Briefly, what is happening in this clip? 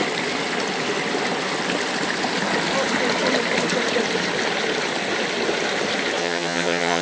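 Steady rushing of a small stream flowing over rocks.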